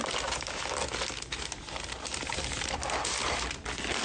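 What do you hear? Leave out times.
Clear plastic packaging sleeve crinkling and rustling as hands pull a pack of scrapbook paper out of it.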